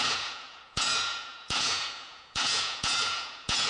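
A string of six pistol shots fired at steel plates, each sharp crack followed by the ring of the struck steel fading over most of a second. The shots come at an uneven pace, about half a second to just under a second apart.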